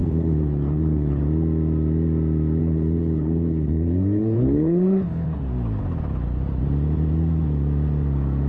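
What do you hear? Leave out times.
Honda CBR600 F4i's inline-four engine pulling at low speed, its revs rising and falling in quick waves.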